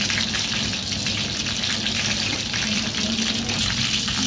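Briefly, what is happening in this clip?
A steady hiss with a low hum under it, and a few light clinks of chopsticks and bowls during a meal.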